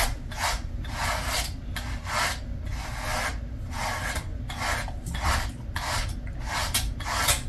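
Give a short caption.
A pet grooming brush stroking through a Jindo dog's coat.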